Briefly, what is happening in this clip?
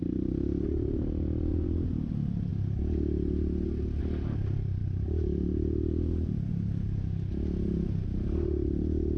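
Suzuki DR200's single-cylinder four-stroke engine running through an FMF Q4 slip-on exhaust while riding a dirt trail. A few knocks and rattles come from the bike over bumps.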